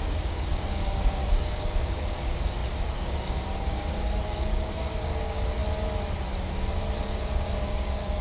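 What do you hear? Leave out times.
Steady high-pitched chorus of crickets or other insects, with the faint hum of a Holy Stone HS700D quadcopter's propellers overhead, its pitch slowly rising and falling as it flies. A low rumble of wind on the microphone runs under it.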